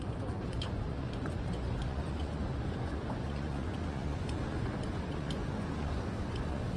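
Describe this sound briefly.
City street ambience: a steady hum of traffic with faint, scattered clicks of footsteps on the pavement.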